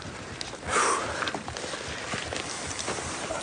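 A donkey snorts once, a short noisy blow through the nose about half a second in, over low scuffling on the ground.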